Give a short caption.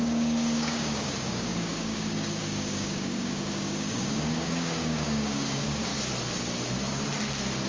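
An engine running steadily.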